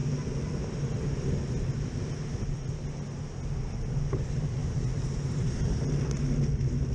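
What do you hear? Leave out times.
Steady wind noise on the microphone with the hiss of bicycle tyres on a rain-soaked road, as a bike is ridden through the wet.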